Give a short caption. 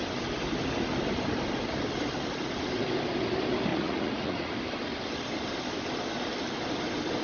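Steady rumble of running vehicle engines and road traffic.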